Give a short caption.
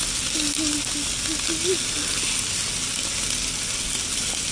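Food sizzling on a grill, a steady hiss broken by frequent sharp pops and crackles of fat.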